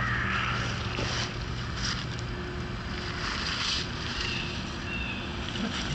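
Outdoor ambience: a steady low rumble with wind noise buffeting the camera microphone, and a few faint clicks.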